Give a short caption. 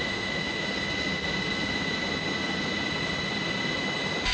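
Aircraft engine drone with a constant high-pitched whine, steady and without any blasts.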